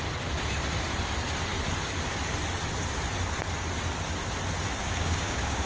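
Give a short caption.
Steady rush of water at a river dam.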